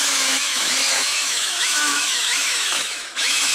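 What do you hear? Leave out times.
Milwaukee M18 Fuel 2727-20 battery chainsaw running in long bursts while cutting branches of a felled tree. Its electric motor whine dips in pitch and recovers as the chain bites into the wood. It stops briefly several times as the trigger is let off.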